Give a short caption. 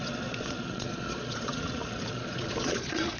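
Handheld shower sprayer spraying water onto wet hair over a salon backwash basin to rinse out shampoo.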